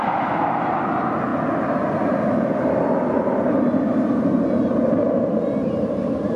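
Loud, steady jet roar from a formation of military jets flying low overhead, its pitch sinking slightly as they pass.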